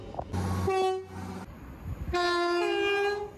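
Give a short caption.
British passenger train horns sounding many short blasts, often two notes in turn, one after another.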